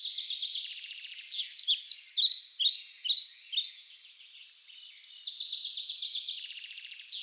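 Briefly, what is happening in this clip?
A small songbird singing.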